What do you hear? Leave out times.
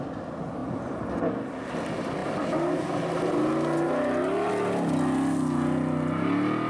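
Rally cars at speed on a gravel stage, engines revving hard and dropping back through gear changes as they pass, with the rush of tyres on loose gravel.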